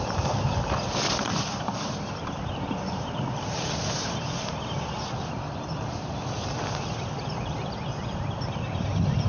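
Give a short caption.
Wind rumbling on the microphone over open-air background noise.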